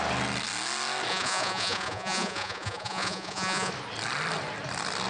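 Mega truck's engine revving hard in repeated bursts, its pitch swooping up and down as it powers over a pile of junk cars.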